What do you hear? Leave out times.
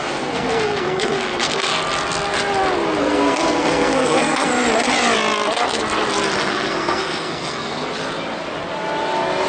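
Several GT race cars passing one after another through a run of bends, their engines rising and falling in pitch as they brake and accelerate, with several sharp cracks along the way.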